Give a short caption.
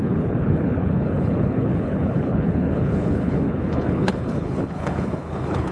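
Loud, steady roar of wind from an EF5 tornado and its rear-flank downdraft, buffeting the microphone.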